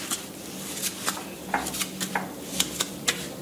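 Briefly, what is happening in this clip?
Light scattered clicks and taps of metal as a three-jaw lathe chuck is turned and handled by a gloved hand, over a faint steady low hum.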